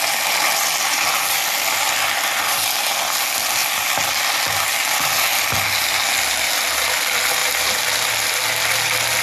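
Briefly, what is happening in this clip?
Macaroni and sliced beef frying in a pan, sizzling steadily while being stirred.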